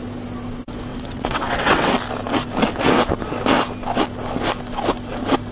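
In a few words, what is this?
freezer frost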